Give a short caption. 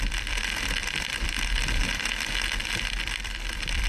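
Heavy rain and wet-road noise heard from inside a moving car: a steady wash of rain and tyre spray over a low rumble.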